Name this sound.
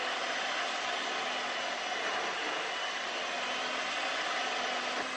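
electric motor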